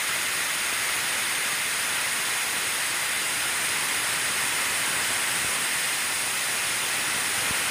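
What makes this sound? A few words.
hiss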